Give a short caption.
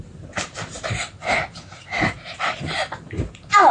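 A boy's short mouth and breathing noises into a cloth held to his mouth.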